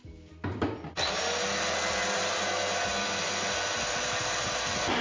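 Kitchen mixer grinder (mixie) grinding onion, tomato, green chilli and ginger into a wet masala paste. There are a few knocks, then about a second in the motor starts and runs steadily and loudly.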